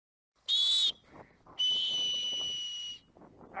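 Dog-training whistle blown as commands to a gundog: a short loud blast a little under a second in, then a longer steady blast of over a second. Faint rustling comes between the blasts.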